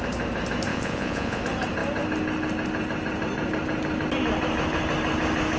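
Mobile crane's diesel engine running steadily with a low hum, a little louder from about four and a half seconds in.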